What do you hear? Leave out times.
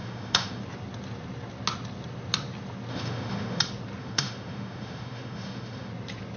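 A wire potato masher mashing hot cooked grapes in a nonstick skillet to press out their juice.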